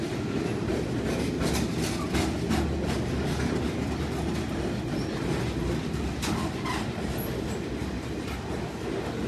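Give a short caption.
Freight train of coal hopper wagons rolling past close by.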